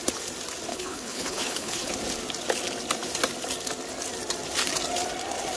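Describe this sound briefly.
Traxxas TRX-6 RC crawler driving through brush: its electric motor and gears whine while leaves and twigs scrape and crackle against the body.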